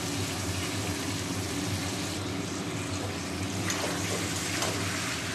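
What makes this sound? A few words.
frying chicken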